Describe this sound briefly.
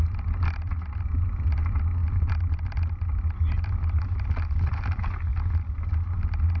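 Mountain bike riding fast along a leaf-covered forest trail. The tyres roll over dry leaves and dirt with frequent small clicks and rattles from the bike, over a steady low rumble of wind and vibration on the mounted camera's microphone.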